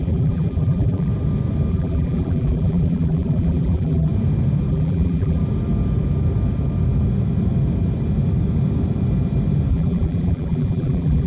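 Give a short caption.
Steady airliner cabin noise during the descent to land: a low drone of engines and rushing air, with a faint steady whine above it.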